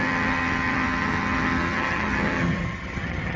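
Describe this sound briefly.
KTM 990's LC8 V-twin engine running with vacuum gauges hooked to its throttle bodies for synchronisation, its speed rising and falling a few times.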